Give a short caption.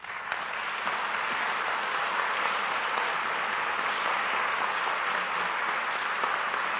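Audience applauding.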